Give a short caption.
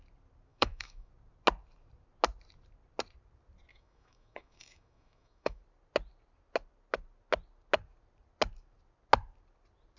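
Carving hatchet chopping a wooden spoon blank that stands on a stump chopping block.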